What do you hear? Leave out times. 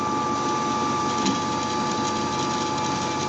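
Open-frame FDM 3D printer printing: its stepper motors whine in two steady pitches over a fast, fine mechanical ticking as the print head and bed move.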